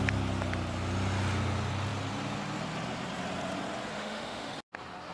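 Ferrari 612 Scaglietti's V12 engine and exhaust as the car pulls away at low speed, the note easing slightly in pitch and then fading as it drives off.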